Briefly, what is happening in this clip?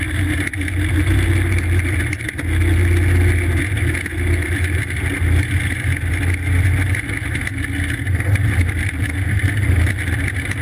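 Go-kart engine running steadily while driving, its pitch rising and falling a little as the throttle changes.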